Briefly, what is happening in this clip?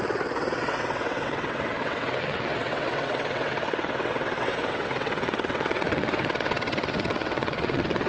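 Fire-brigade rescue helicopter running on the ground with its main rotor turning.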